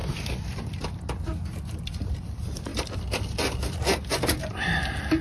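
Scattered faint clicks and rubbing as hands work a rubber radiator hose and its clamp onto the radiator outlet among the engine-bay hoses, over a low steady hum.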